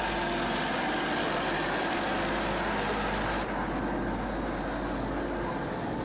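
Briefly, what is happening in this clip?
Small narrow-gauge diesel locomotive's engine running as it passes close by on the adjacent track, over the rumble of a narrow-gauge train.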